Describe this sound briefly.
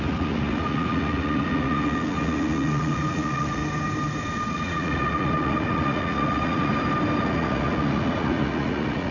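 Intercity passenger coaches rolling past along the platform as the train pulls into the station: a steady loud rumble of wheels on rail with thin, high squealing tones from wheels and brakes.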